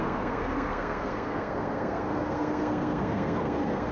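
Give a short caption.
Steady road traffic: cars passing on a busy street, the noise swelling gently as vehicles go by.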